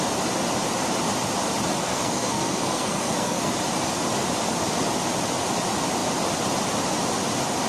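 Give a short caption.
Small waterfall pouring down a rock face into a pool: a steady rush of water.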